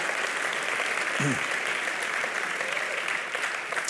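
A large congregation applauding, a dense steady clatter of many hands that slowly dies down toward the end.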